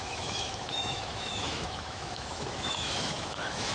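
Steady rushing background noise in a garden, with a few faint, short high chirps and light clicks over it.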